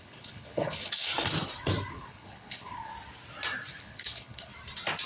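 Scattered light clicks and knocks, about eight at irregular intervals, from hands handling an LED TV mainboard, its 12 V power lead and a pair of multimeter test probes on a workbench.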